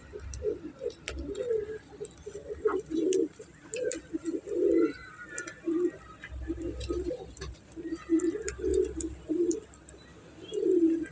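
Pigeons cooing: a steady run of short, low coos repeating throughout, with faint scattered clicks.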